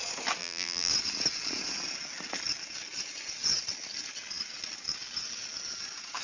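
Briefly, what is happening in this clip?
Battery-powered Thomas the Tank Engine toy train running on plastic track: its small motor whines steadily, with occasional clicks and rattles from the wheels and track.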